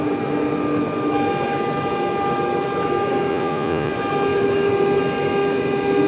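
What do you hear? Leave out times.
CNC router spindle running with a steady high whine while a fine engraving bit mills isolation traces into a copper-clad circuit board. Under it, a lower hum from the feed motors shifts in pitch and drops in and out as the head moves.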